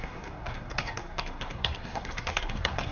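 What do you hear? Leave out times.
Typing on a computer keyboard: a run of quick, uneven keystroke clicks, fairly faint.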